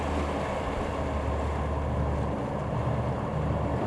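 Triple Yamaha 350 V8 outboard motors running steadily with the boat underway at sea: a low, even engine drone under the rush of wind and water.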